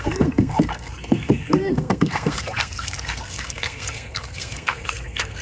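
Water sloshing and splashing in a shallow plastic kiddie pool as a hand swishes it around. There are short splashy strokes, busiest in the first half.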